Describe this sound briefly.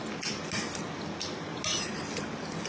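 Metal fork and spoon clinking against a ceramic bowl while stirring and scooping food: about a dozen sharp, irregular clinks over a steady low hum.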